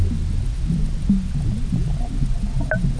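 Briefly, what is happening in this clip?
Underwater microphone ambience.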